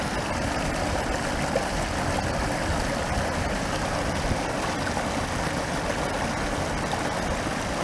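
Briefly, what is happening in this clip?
Stormwater runoff rushing down a riprap-lined drainage channel, churning as it pours over the rocks into a rock-lined basin. It is a steady, even rush of water.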